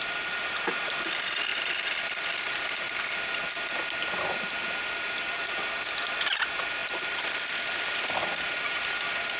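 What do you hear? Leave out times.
A screwdriver turning M3 screws into nylon-insert lock nuts on a 3D printer's heatbed, with small metal parts handled: faint scratchy rasping in stretches and scattered sharp clicks.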